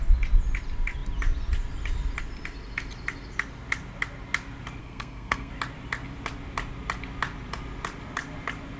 Chestnut Cottage - God bless our front line workers
Even out in the styx the birds, the tractors, the distant villagers and our neighbours say thank you to our front line workers
England, United Kingdom, April 2020